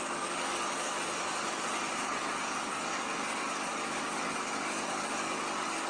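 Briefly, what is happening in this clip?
Electric motor on a motor test bench running steadily at about 1500 rpm under a light load, a steady, even noise with no clear pitch.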